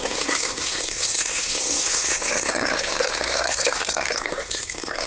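Water poured in a steady stream from a metal vessel into a metal pot of gravy, splashing into the liquid and thinning out near the end.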